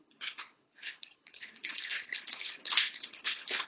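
Plastic sesame seed package crinkling and rustling in the hands as it is being opened, in quick irregular crackles that get busier after the first second or so.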